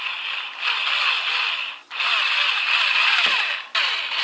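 Electric drill driving a 2.5-inch screw through a rubber paddle clip into a plastic kayak hull. The drill runs in three bursts with brief stops, the last one short.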